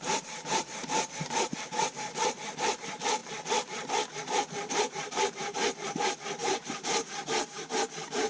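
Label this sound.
hand saw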